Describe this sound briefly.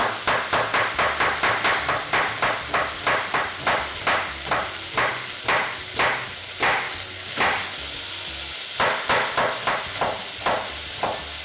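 Chef's knife slicing half an onion into thin julienne strips on a wooden cutting board.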